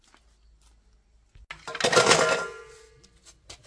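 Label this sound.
metal bowl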